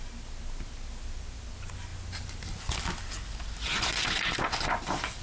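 Pages of a picture book being handled and turned: a light click about two and a half seconds in, then a second or so of paper rustling and flapping.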